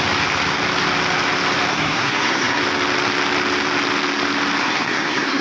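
Motorcycle engine idling steadily, with steady rain noise over it.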